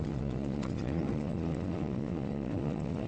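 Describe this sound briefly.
Cabin noise of an Airbus A320 on its landing rollout.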